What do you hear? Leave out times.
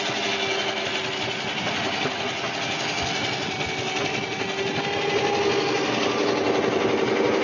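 Steam traction engine driving a large circular saw bench by a long flat belt.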